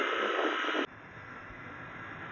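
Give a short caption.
Traxxas TRX4 scale RC crawler driving over rough ground: a loud, steady rush of drivetrain and tyre noise.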